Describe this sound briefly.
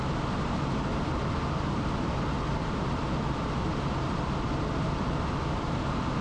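Helicopter in flight: loud, unchanging engine and rotor noise with a steady low hum.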